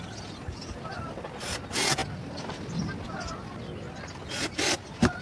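Cordless drill driving screws into a plywood box, heard as two short rasping bursts of about half a second each, with a sharp click just after the second.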